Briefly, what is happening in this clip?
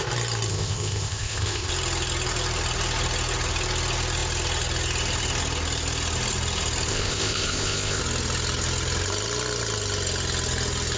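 Straight-piped Porsche 911 GT3 RS's naturally aspirated 4.0-litre flat-six idling loudly and steadily.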